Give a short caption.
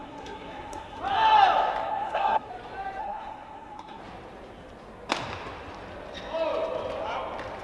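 Badminton rackets striking a shuttlecock in a doubles rally: sharp, isolated hits.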